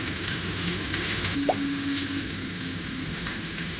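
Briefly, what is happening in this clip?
An egg sizzling and crackling as it fries in oil in a small pan.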